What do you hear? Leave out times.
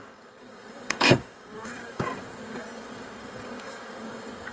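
Honey bees buzzing steadily around a colony exposed in a house wall with its siding pried off, with a few short sharp knocks.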